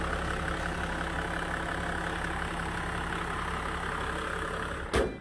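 Toyota Land Cruiser 80-series VX Turbo's 4.2-litre straight-six turbodiesel idling steadily, heard from its open engine bay and sounding smooth. It ends abruptly with a short thump about four and a half seconds in.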